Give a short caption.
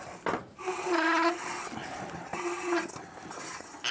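Hand-operated can-seaming machine rolling a lid onto a tin can's rim with its pressure roller: metal clinks and knocks.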